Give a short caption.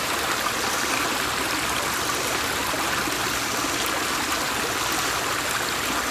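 Small, shallow rocky stream flowing and splashing over stones, a steady water sound with no let-up.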